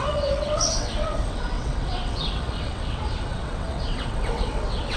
Berlin Bürknerstr., backyard window - kids communicating across the backyard
sunny Sunday late morning, conversation of two kids, across the backyard, from one house to the other.
(Sony PCM D50)
Berlin, Germany